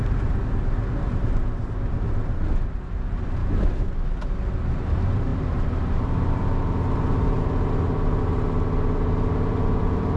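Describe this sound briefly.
Heavy truck's diesel engine running steadily at cruising speed, with tyre and road noise, heard from inside the cab.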